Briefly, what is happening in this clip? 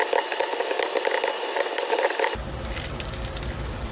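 Chopsticks mixing sauce-coated instant noodles and whelks in a glass bowl.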